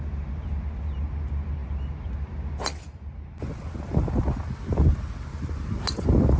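Two sharp cracks of a driver striking a golf ball off the tee, about three seconds apart, over a low rumble of wind on the microphone that turns gusty in the second half.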